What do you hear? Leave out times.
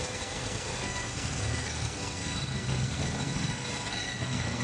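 Electric RC model helicopter lifting off and flying, with a steady high whine from its motor and gears over the whir of the rotor blades.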